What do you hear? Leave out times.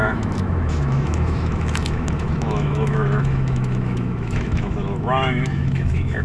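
1990 Nissan 300ZX's 3.0-litre V6 heard from inside the cabin while driving, with a small exhaust hole.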